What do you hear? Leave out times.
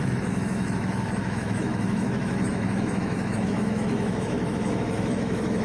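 Stainless soybean splitting and dehulling machine running steadily under its motor, cracking beans and discharging them through its chute. It is a continuous loud mechanical drone that stays unchanged throughout.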